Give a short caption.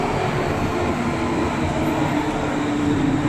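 MTR M-Train electric multiple unit running between stations, heard inside the car by the doors: a steady rumble of wheels on rail under a running motor tone.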